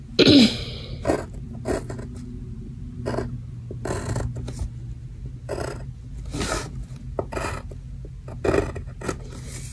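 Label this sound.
pencil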